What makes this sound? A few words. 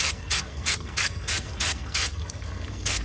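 ratchet wrench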